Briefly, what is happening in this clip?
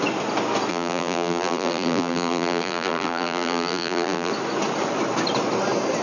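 Miniature ride-on railway train running along its track, heard from one of its open carriages: a steady rolling noise with frequent irregular clicks and rattles of the wheels and carriages over the rail joints.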